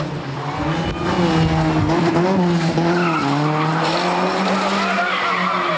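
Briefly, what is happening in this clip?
Rally car engine revving hard, its pitch rising and falling repeatedly as the throttle is worked through a sliding corner.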